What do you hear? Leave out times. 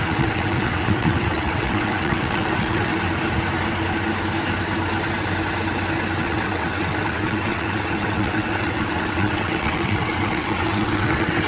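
City bus engines idling, a steady hum.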